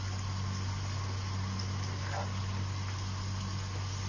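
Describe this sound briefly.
Hot oil sizzling and bubbling in a frying pan as vegetable slices deep-fry, over a steady low hum.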